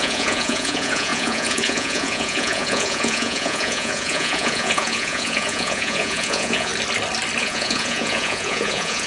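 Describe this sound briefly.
Tap water running into a bathroom sink basin that is partly full, splashing and pouring into the standing water.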